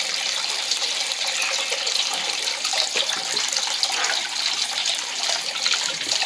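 Water trickling steadily in a small model reservoir, with a few faint sloshes as objects are set into the water.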